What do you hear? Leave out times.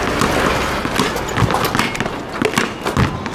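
Basketballs bouncing on an outdoor asphalt court, dribbled by a group to make a rhythm. The bounces start as a few single strikes and build into a dense, quickening pattern, over a steady hum of street traffic.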